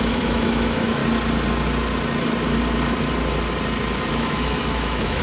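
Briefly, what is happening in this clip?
Two walk-behind gas snowblowers running steadily, augering and throwing snow.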